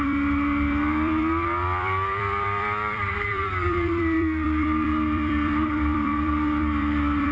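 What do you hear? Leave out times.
Yamaha YZF-R6's inline-four engine on track.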